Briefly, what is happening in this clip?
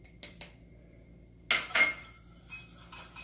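A few light clinks.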